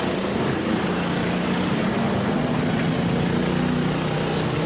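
Racing go-kart engines running steadily, their pitch drifting up and down a little.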